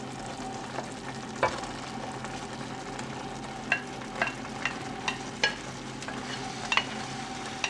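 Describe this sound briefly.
Shredded chicken and tomato-chipotle sauce sizzling in a glazed clay cazuela on a gas burner while a wooden spoon stirs it, with scattered sharp knocks of the spoon against the clay pot over a steady low hum.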